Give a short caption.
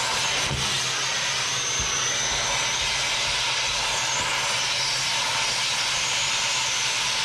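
Oxy-fuel cutting torch hissing steadily as it burns through steel suspension bracket metal.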